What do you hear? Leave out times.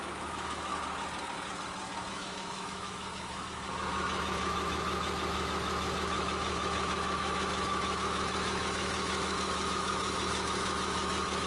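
Nissan Civilian bus's TD42 inline-six diesel idling steadily.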